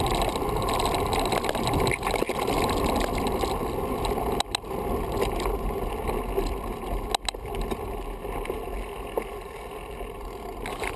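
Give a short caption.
Wind rushing over the microphone of a camera riding along a dirt forest track, with tyres rolling over the trail.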